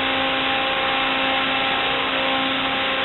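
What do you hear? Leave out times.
Steady electrical hum over a hiss, one unchanging buzz with evenly spaced overtones and no rise or fall in pitch or level: noise on the audio channel of an analog FPV video receiver's recording rather than the drone's motors.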